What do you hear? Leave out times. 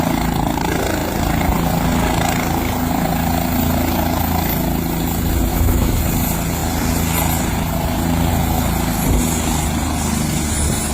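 Helicopter's rotor and engine running as it descends to land, kicking up dust.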